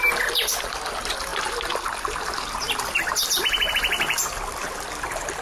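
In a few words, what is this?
bird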